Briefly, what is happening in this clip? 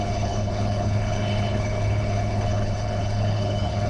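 HAL Dhruv Advanced Light Helicopter's twin turboshaft engines and rotors running in a low hover. It is a loud, even drone with a deep hum and several steady whining tones above it.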